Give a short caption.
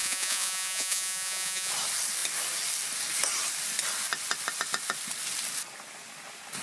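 Rice-field crab curry sizzling in a steel kadai as it is stirred with a metal spatula.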